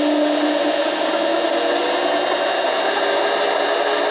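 Harbor Freight 93212 7x10 mini lathe running with its chuck spinning after the speed was turned up: a steady motor whine with several tones over a hiss.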